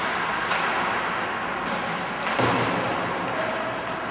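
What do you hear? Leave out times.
Ice hockey play on a rink.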